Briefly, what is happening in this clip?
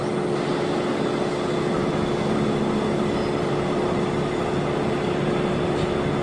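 DB Class V100/212 diesel locomotive running steadily.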